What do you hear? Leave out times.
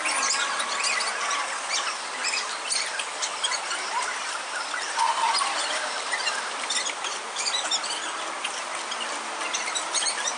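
Fast-forwarded sound of a pen-and-paper sketching session, sped up into quiet, scattered high-pitched squeaky chirps and ticks over a light hiss.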